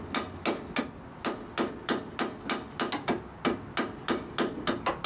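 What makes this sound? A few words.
ratchet wrench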